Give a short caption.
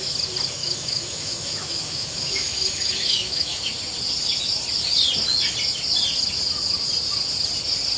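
Insects trilling steadily in a high-pitched, pulsing chorus, with chickens calling now and then.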